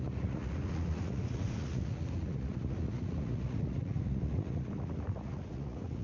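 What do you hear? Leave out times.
Sea waves breaking and washing over shoreline rocks in a steady rush, with strong wind buffeting the microphone as a low rumble.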